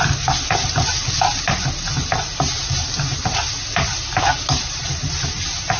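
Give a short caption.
Julienned carrots frying in oil in a nonstick pan, a steady sizzle, while a wooden spatula stirs and tosses them, knocking and scraping against the pan in quick, irregular clicks.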